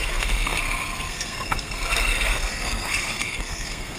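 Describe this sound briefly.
Kayak paddling: a double-bladed paddle dipping and pulling through shallow sea water in repeated strokes, with water splashing and washing along the hull, faint overall.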